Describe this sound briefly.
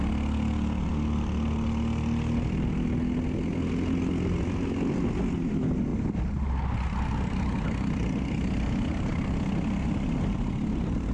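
Briggs & Stratton LO206 four-stroke single-cylinder kart engine at race pace, heard onboard.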